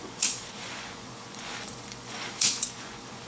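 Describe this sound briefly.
Flush cutters snipping off the excess wire leads of freshly soldered capacitors on a transistor radio's circuit board.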